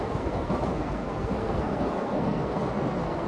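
Steady rush of water along an Elan 310 sailboat's hull and wind, with the boat under sail.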